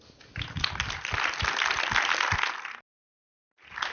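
Audience applauding, building up about half a second in and then cut off suddenly at about three seconds, leaving a second of dead silence.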